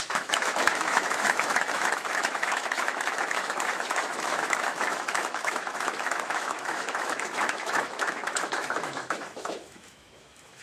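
A group of people clapping in applause, starting right away and stopping about nine and a half seconds in.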